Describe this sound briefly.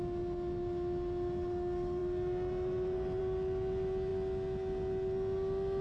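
Kawasaki ZX-25R's 250 cc inline-four engine screaming at steady high revs while cruising at highway speed.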